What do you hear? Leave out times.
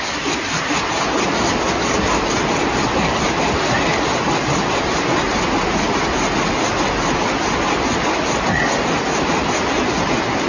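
A hand saw cutting through a log, a steady rasping of repeated strokes.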